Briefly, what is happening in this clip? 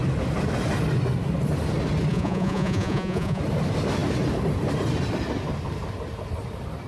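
Freight train of open-top hopper and gondola cars rolling past close by, steel wheels rumbling and clicking on the rails.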